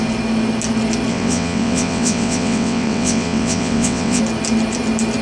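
Repeated small clicks at an uneven pace, about two to three a second, from the lightsaber hilt's push-button switch being pressed over and over to step the blade through its colours. A steady low hum runs underneath.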